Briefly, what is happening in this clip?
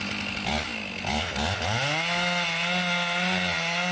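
Two-stroke chainsaw cutting through a thick ash trunk.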